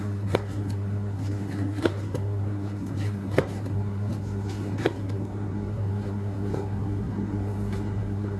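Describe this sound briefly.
Kitchen knife slicing a green pepper into rings on a cutting board.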